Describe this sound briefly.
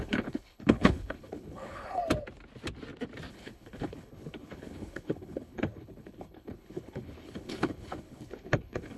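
Irregular clicks, knocks and rustling from hands handling and refitting plastic steering-column trim, with clothing brushing close to the phone's microphone.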